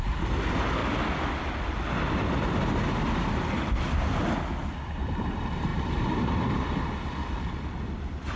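Sea waves washing on the shore, swelling and easing twice, with wind buffeting the microphone. A brief knock about four seconds in.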